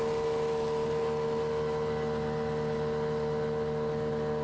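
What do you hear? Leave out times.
Small outboard motor pushing an inflatable boat along at steady cruising speed: a constant droning engine note over the hiss of water from the wake.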